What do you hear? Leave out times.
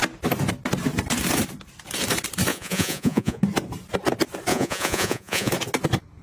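Cardboard boxes being handled and packed into a plastic freezer drawer: dense rustling, scraping and light knocking.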